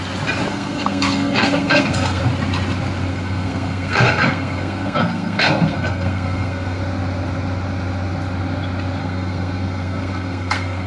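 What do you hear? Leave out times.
Komatsu hydraulic excavator's diesel engine running steadily under working load, its note shifting as the hydraulics work.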